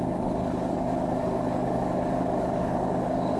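Small inboard petrol engine of a wooden river boat running steadily under way.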